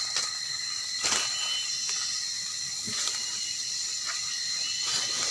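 A steady, high-pitched chorus of insects, with a few faint clicks.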